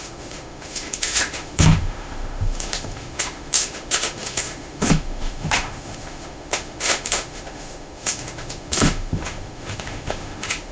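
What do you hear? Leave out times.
Trading cards being handled and slid into plastic card sleeves.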